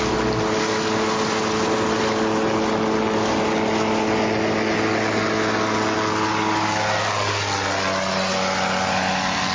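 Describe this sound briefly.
Xenon gyroplane on floats flying past low.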